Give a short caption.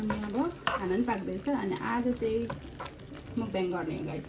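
A spoon stirring potato and cauliflower curry in a metal pot.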